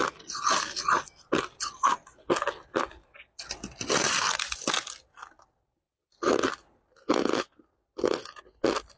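Teeth biting into and crunching a block of packed white crushed ice: a run of sharp crunches about once or twice a second, a longer crunch around three and a half seconds in, a brief pause, then steady crunching again.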